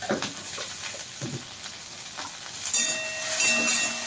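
Chopped okra sizzling in hot mustard oil in a metal kadai, with a few light taps. About three seconds in, a metal spatula starts stirring, scraping and clanking against the pan.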